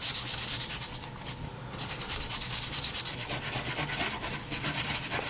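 A 1500-grit 3M Trizact sanding pad rubbed by hand over a zinc die-cast toy part in rapid back-and-forth strokes, with a short pause about half a second in before the strokes resume. The sound is of the zinc surface still being rough.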